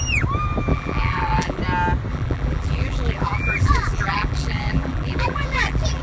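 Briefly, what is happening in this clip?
Steady road and engine noise inside a moving car's cabin.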